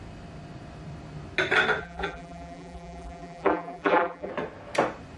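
Glassware handled on a kitchen counter: a glass measuring jug and a glass bottle knocking and clinking as they are set down and picked up. About six short sharp knocks come in the second half, after a quiet start.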